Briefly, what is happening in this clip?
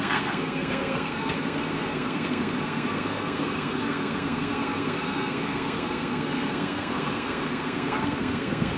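JCB 3DX backhoe loader's diesel engine running steadily under working load, with a tone that rises and falls in pitch as the boom and bucket move. A few short sharp knocks come as the bucket digs and dumps soil into a tractor trolley.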